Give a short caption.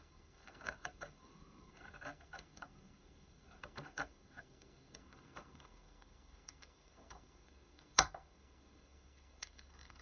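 A hand file worked back and forth across a maple violin bridge clamped in a jig.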